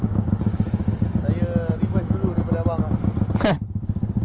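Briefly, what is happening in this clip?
Yamaha Y15ZR's single-cylinder four-stroke engine idling with a steady low pulsing beat.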